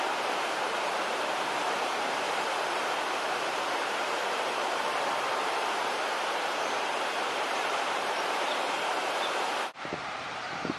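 Steady, even rushing noise with no pitch. About nine and a half seconds in it cuts off abruptly to a quieter outdoor ambience with a few low thumps.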